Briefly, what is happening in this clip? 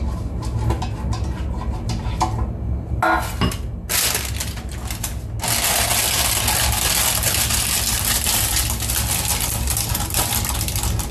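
Metal baking pans knocked and set down on a countertop with sharp clacks, and parchment paper rustling in two long stretches as it is pressed into the pans to line them.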